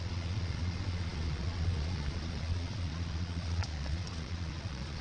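Steady low rumble and hiss of wind buffeting the microphone outdoors. A brief faint high sound comes about three and a half seconds in and another near the end.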